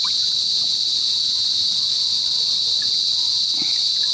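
Steady, high-pitched chorus of insects, an unbroken shrill drone.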